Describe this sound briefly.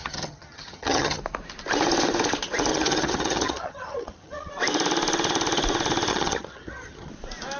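M249 V3 gel blaster firing on full auto: several bursts of a fast, rattling electric gearbox.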